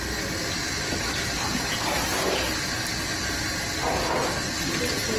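Steady hiss of background noise, with a couple of faint muffled sounds about two and four seconds in.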